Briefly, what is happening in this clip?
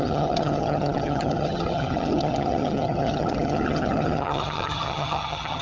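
Underwater rushing of water and bubbles on a dive camera's microphone, in a strong current.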